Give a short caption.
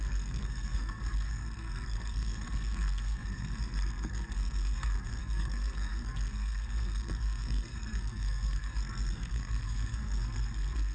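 Steady low rumble of riding noise as a fatbike rolls over packed snow, picked up by a camera mounted on the handlebar.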